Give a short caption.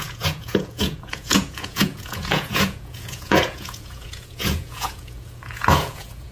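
Thick slime with small beads mixed in, stretched, pressed and squeezed by hand, making a run of sticky clicks and pops.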